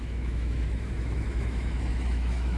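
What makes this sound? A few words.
truck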